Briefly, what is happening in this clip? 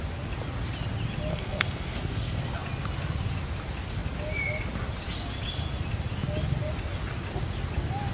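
Outdoor ambience: a steady high-pitched insect drone, with faint, scattered short chirps and calls.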